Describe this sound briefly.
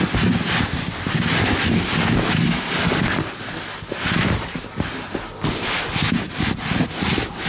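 Microfiber cloth rubbed back and forth over leather sofa upholstery in repeated strokes, buffing in body lotion used as a leather conditioner.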